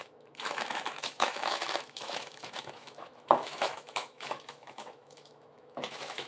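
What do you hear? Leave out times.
Cardboard tea box being cut and pried open at a side flap with a knife: scattered clicks and several bouts of crinkling and tearing.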